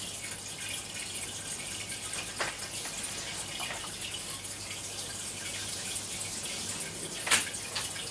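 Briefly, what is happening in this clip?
Steady water sound of an aquarium, trickling and dripping, played through a television's speakers, with a low steady hum beneath.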